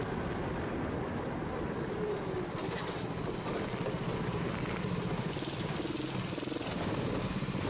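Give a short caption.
A 270 cc four-stroke kart engine running, its pitch rising and falling as the throttle is worked.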